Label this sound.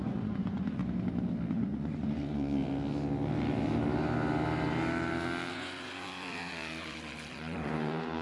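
motorcycle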